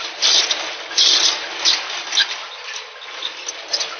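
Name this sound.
clicks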